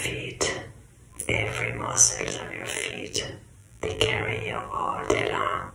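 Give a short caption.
A woman whispering slowly in short phrases, with pauses between them.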